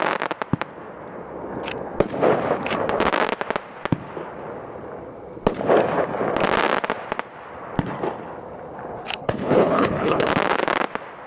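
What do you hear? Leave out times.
Mad Ox Velociraptor 22-shot firework cake firing shot after shot.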